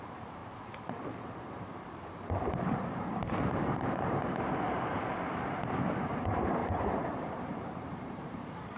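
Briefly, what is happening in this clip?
Aerial firework shells bursting: sharp bangs at irregular intervals.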